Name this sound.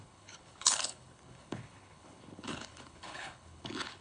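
chewing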